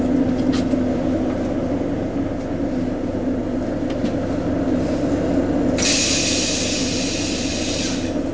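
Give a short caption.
Inside the passenger car of a Roslagsbanan X10p electric train.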